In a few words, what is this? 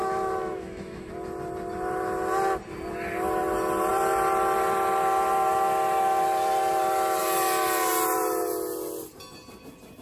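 steam locomotive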